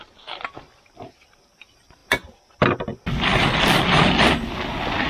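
Nylon of a red pop-up tent rustling loudly as it is twisted and folded down, starting suddenly about three seconds in. Before that there are only a few faint clicks and one sharp tap.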